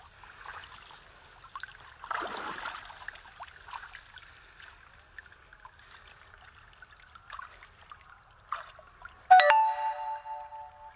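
Shallow water sloshing and trickling as a fishing net is gathered and worked through by hand, with a louder swell of splashing about two and a half seconds in. Near the end a loud bell-like chime strikes and rings out for over a second.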